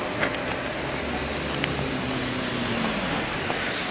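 Steady noise of a rain-soaked street, with a car driving past close by near the end; its engine hum drops slightly in pitch as it goes by.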